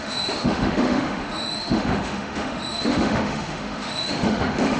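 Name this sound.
punch press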